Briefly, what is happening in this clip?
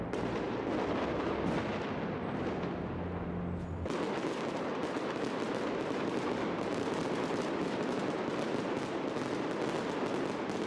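Fireworks display: aerial shells bursting overhead and crackling in a dense, rapid barrage of bangs.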